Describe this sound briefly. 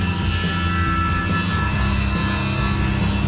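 Table saw running with a steady whine while a long board is ripped on a taper jig.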